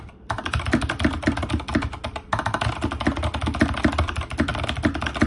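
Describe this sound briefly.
Fast continuous typing on Zeal Clickiez switches in clicky mode, mounted in a plastic-cased, tray-mount BBOX60 keyboard with an FR4 plate and KAT PBT keycaps.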